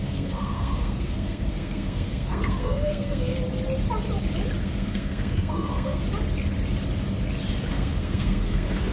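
Water running steadily from a garden hose and splashing over a small dog's fur during a bath.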